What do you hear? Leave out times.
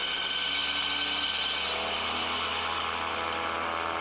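Gyroplane engine and pusher propeller.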